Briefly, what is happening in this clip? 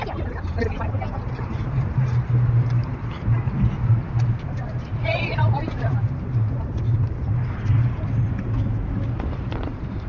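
Outdoor traffic ambience.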